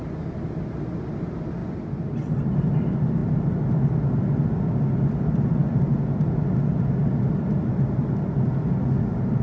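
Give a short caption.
Steady cabin noise of an Airbus A330-300 in cruise: an even, low rumble of airflow and engines with no distinct tones.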